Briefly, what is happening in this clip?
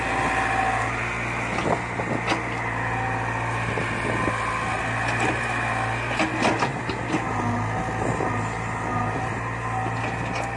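Caterpillar tracked hydraulic excavator's diesel engine running steadily while it digs, with short hydraulic whines coming and going as the boom and bucket move.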